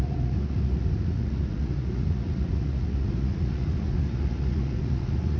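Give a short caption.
Boeing 787-8 cabin noise on the takeoff roll: the engines at high thrust and the wheels on the runway make a loud, steady rumble.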